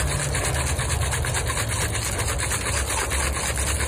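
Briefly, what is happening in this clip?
Steady low road-noise rumble, with faint rubbing and handling from a hand-held mite-wash jar of bees in alcohol being swirled.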